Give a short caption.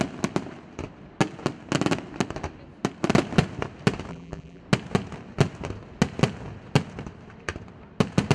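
Aerial firework shells bursting in rapid succession: many sharp bangs in quick clusters, one after another.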